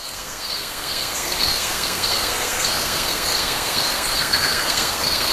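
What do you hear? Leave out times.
Outdoor nature ambience.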